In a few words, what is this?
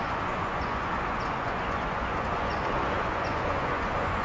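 bird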